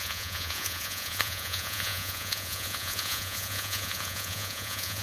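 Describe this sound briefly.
Spatchcocked chicken sizzling on a ridged cast iron grill skillet over a gas stove: a steady frying hiss with scattered small pops, and a steady low hum underneath.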